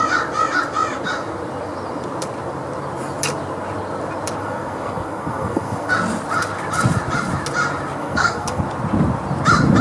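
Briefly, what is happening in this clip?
Crow-family bird calling.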